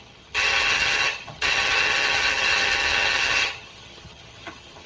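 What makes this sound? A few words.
buzzer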